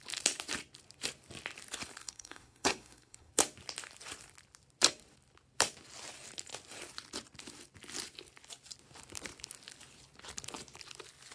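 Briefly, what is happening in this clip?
Hands squishing, folding and stretching glossy slime: sticky crackling broken by many sharp pops and clicks.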